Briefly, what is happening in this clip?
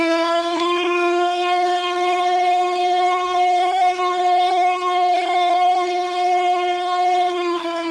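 A siren wailing.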